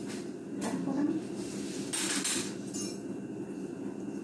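Kitchen utensils and cookware clinking, a short cluster of sharp metal clinks about two seconds in and lighter ones around it, over a steady low hum.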